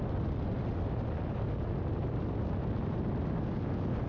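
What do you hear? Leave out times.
Steady wind rush on the microphone of a camera mounted on a moving motorcycle, mixed with road noise.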